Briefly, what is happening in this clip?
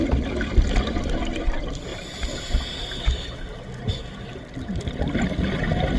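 Underwater sound of a scuba diver breathing through a regulator.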